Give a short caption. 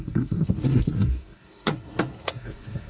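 A hand wrench worked in an engine bay.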